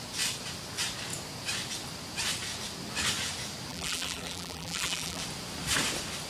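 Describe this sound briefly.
Trampoline bounces heard from a distance.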